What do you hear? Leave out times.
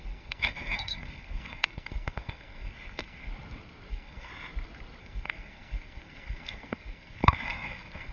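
Kayak paddling on open water.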